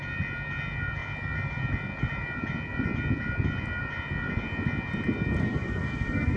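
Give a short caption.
Level crossing warning bells ringing continuously in a steady high ringing, over a low rumble that rises and falls.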